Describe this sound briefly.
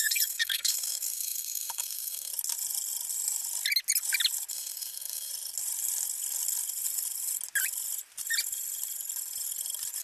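Wire whisk beating instant custard in a white enamel saucepan.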